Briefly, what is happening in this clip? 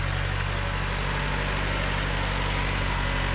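Diesel engine of a Massey Ferguson 50B backhoe loader running steadily, its note changing a few times.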